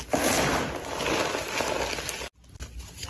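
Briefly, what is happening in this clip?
Soft chalk and cornstarch blocks being crushed and crumbled, crunching and crackling in uneven bursts.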